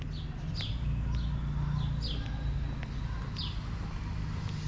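A small bird giving short, falling chirps every second or so, over a steady low rumble of city traffic.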